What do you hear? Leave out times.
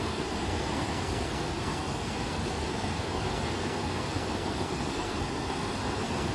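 Steady rush of water on a surf-simulator ride, pumped in a fast thin sheet up a padded slope under a bodyboarder.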